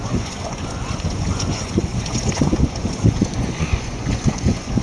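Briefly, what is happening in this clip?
Wind noise on the microphone, a low, uneven rush that rises and falls in gusts.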